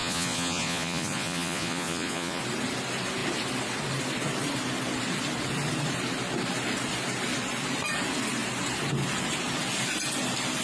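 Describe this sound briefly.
Slices of pork belly sizzling in a grill pan, a steady hiss that eases slowly.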